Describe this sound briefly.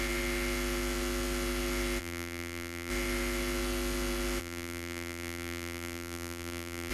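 Steady electrical mains hum and buzz, several tones held unchanged throughout.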